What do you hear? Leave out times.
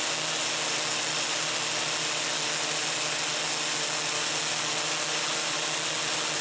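Motors and propellers of a Koax-Quadro X8 coaxial octocopter running steadily in flight, heard from a camera carried on it: a loud, steady whine of several tones over a hiss.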